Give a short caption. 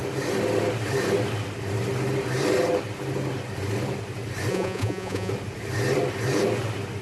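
Car engine running unevenly, its revs rising and falling.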